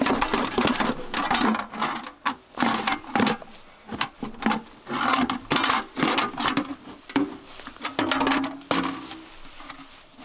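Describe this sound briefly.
Hand digging in garden soil with a small spade while working a galvanized metal bucket of moose manure.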